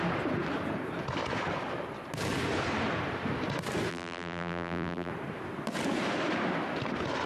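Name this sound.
fireworks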